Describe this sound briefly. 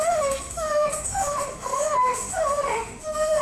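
A dog whining and whimpering over a bone it has just been given: a long string of short, high cries, many sliding down in pitch, with brief pauses between.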